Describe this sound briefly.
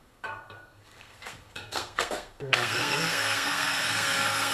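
Small cordless drill boring into wrought iron.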